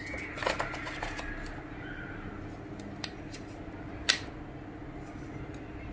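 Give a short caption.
Hands handling a smartphone and the plastic and cardboard parts of its box: scattered sharp clicks and taps with stretches of rustling, over a steady low hum.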